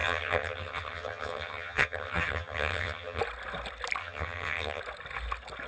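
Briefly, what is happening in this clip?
Seawater sloshing and splashing against the nose of a surfboard as it is hand-paddled, with irregular splashes over a steady low rumble of water against a waterproof camera housing.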